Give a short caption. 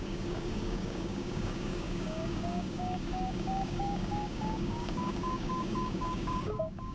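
Steady rush of airflow around a Mini Nimbus HS7 glider's cockpit, with the audio variometer's single tone wandering up and down in pitch as it signals climb and sink.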